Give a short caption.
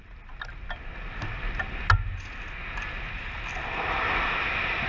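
Collapse of a 500-ft concrete cooling tower heard close up: sharp cracks and knocks of flying debris striking around.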